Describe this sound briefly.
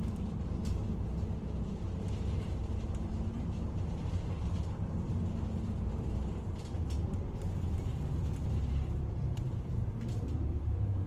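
Isuzu Erga Mio bus's four-cylinder diesel engine heard from inside the bus.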